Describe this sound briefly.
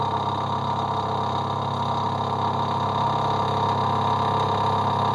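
TRAK DPM RX2 bed mill running steadily, its spindle turning an end mill through a milling pass in a metal part held in a vise: a steady hum with several fixed tones.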